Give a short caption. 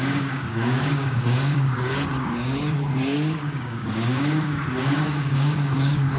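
BMW E36 sedan spinning donuts: the engine revs climb steadily.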